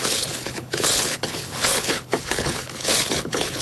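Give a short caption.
Slime being worked by hand.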